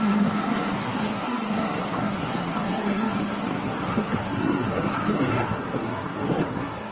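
The jet engines of a twin-engine widebody freighter running steadily at taxi power: a continuous rushing engine noise with a held whine. A low drone under it fades about two and a half seconds in.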